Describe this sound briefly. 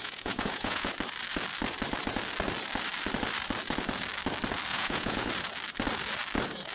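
Fireworks display.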